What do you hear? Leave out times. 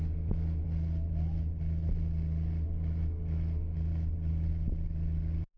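Diesel tractor engines running flat out under heavy load in a tractor tug-of-war, a steady, deep drone.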